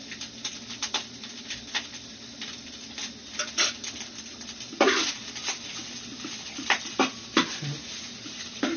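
Metal spoon clinking and scraping against a frying pan as food is stirred on a gas-canister burner: a scatter of light clicks and knocks, the loudest about four and a half seconds in.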